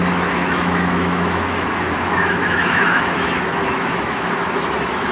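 Distant EMD WDP 4B diesel locomotive approaching at full notch: a steady low engine drone that fades out a little under one and a half seconds in, over a wide rushing noise. A short higher-pitched sound stands out about two seconds in.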